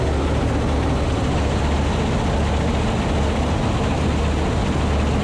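Massey Ferguson 86 combine harvester running steadily in the field, heard from the driver's seat: a loud, even engine hum mixed with the rattle of its cutting and threshing machinery.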